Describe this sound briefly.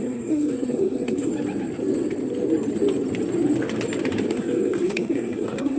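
A flock of domestic pigeons cooing together in a continuous low murmur, with a few faint clicks scattered through it.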